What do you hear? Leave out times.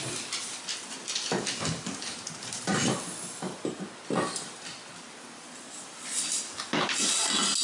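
Linen curtain fabric rustling and a curtain rod clinking as the curtains are threaded onto it and pushed along, with scattered sharp clicks.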